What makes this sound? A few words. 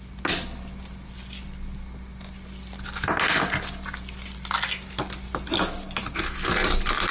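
oyster shell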